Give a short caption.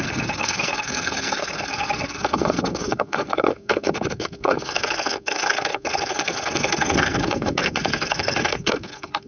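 A small wire brush and a hand scraper scrubbing rust off an old steel axe head, in short clips of rasping strokes, broken by abrupt cuts and sharp clicks.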